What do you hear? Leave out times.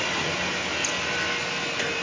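Water splashing and dripping in an aluminium basin as a soapy baby macaque is washed in it.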